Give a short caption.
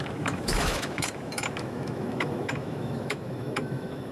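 A padlock being opened and worked off a metal hasp on a wooden door: a run of sharp metallic clicks and clanks.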